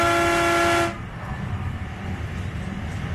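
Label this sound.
train horn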